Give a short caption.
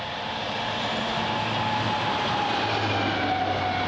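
DB class 218 diesel-hydraulic locomotive approaching and passing with a passenger train: its engine grows steadily louder, a whining tone falls in pitch as it goes by, and the coaches' wheels roll past on the rails.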